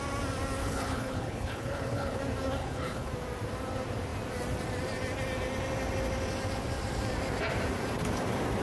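Honeybees buzzing: a steady, faint hum, with a short click about seven and a half seconds in.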